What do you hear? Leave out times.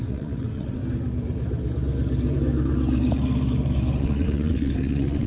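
A Ford Mustang drag car's engine holding a loud, steady rumble through its burnout and staging.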